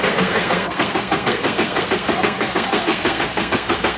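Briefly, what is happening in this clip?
Advance steam traction engine running under load on a prony-brake dynamometer, its exhaust chuffing in a fast, even beat with steam hiss.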